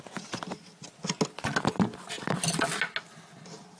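Irregular clicks, taps and scratchy rustles of a hand reaching into a glass reptile tank and moving among its decor to bring out a leopard gecko, with handling noise from the phone held close. The sounds are busiest and loudest in the middle, then die down near the end.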